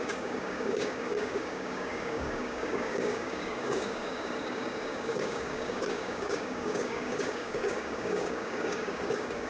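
Kitchen knife chopping on a plastic cutting board while dicing vegetables: short, sharp knocks at an uneven pace, about fifteen in all, over a steady faint hiss.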